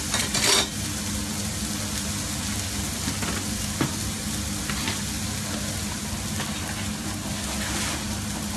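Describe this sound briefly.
Diced onion and minced garlic sizzling steadily in oil in a nonstick frying pan as they are sautéed soft and fragrant.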